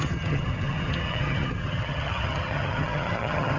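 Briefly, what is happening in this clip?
McDonnell Douglas MD-87 jet airliner at take-off power during its take-off roll: its rear-mounted Pratt & Whitney JT8D turbofans give a steady, distant rumble.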